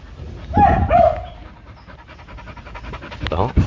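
A young male H'mông bobtail dog panting with its mouth open, with two short, louder sounds about a second in.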